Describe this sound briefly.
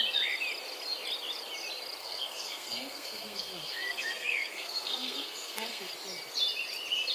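Birds chirping in quick short calls over a steady high insect trill.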